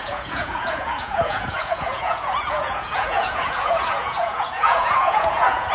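A pack of hunting dogs in full cry on a wild boar: many overlapping high yelps and barks, unbroken, growing louder over the last couple of seconds.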